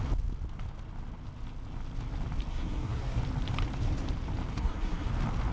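Wind buffeting the microphone of a moving bicycle, a heavy continuous low rumble, with tyre noise on the paved path and scattered small clicks and rattles.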